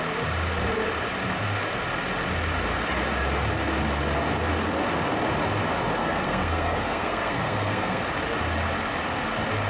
berlin, friedelstraße: vor kulturverein kinski - the city, the country & me: ventilation of kinski bar
ventilation of kinski bar
the city, the country & me: october 27, 2012